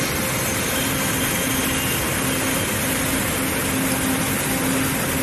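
Twin-stream waterfall about 7 m high, running full after rain, pouring into a rocky plunge pool: a steady rush of falling water.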